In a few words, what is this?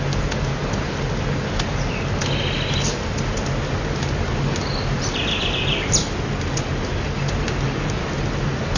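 campfire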